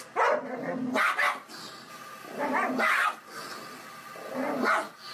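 A large fluffy dog barking: about four loud, separate barks a second or two apart, demanding the food bowl from a smaller dog.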